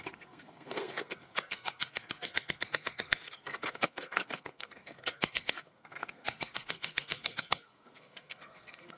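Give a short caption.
Rapid runs of sharp clicks in repeated bursts.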